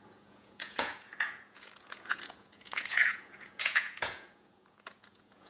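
Eggs being cracked and broken open into a stainless steel mixing bowl: a series of sharp shell cracks and clicks, growing sparser near the end.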